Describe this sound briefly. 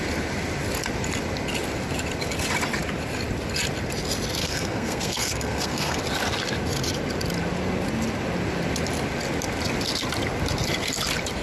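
Digging and scraping by hand in wet sand and stones at the water's edge while gathering shellfish: scattered scrapes, clicks and wet squelches in clusters, over a steady background hiss.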